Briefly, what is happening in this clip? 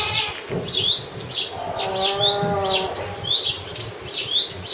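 Outdoor animal sounds.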